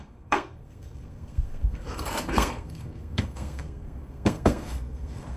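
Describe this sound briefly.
Dishes and cutlery clattering and clinking.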